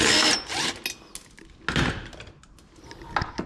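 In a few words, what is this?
cordless drill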